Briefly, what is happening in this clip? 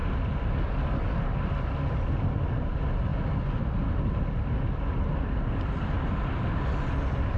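Steady rush of wind and road noise on a handlebar-mounted GoPro while riding a road bike at speed, mixed with motor-traffic noise and a thin steady whine.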